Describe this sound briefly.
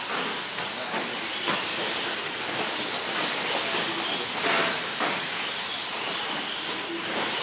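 Several 2WD electric short-course RC trucks with 13.5-turn brushless motors racing on a dirt track: a steady hiss of motors and tyres on the dirt, with occasional sharp clacks.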